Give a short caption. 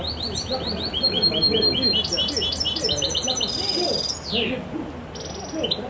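European goldfinch singing: fast runs of repeated twittering notes.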